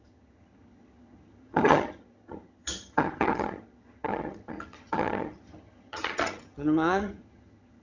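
Metal transmission parts and tools clinking and knocking on a metal workbench as the automatic transmission's valve body and wiring harness are handled: about ten separate knocks, several in quick runs, starting about two seconds in.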